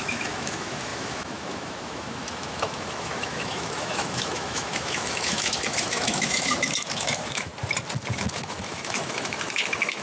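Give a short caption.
Thick seafood gravy and pieces sliding and plopping out of upturned glass jars into a large aluminium pot, with scattered knocks of glass on metal.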